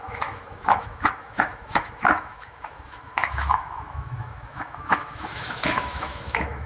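A plastic spoon stirring corn kernels into flour batter in a plastic bowl, knocking against the bowl in a quick string of sharp clicks, then a longer scraping stir.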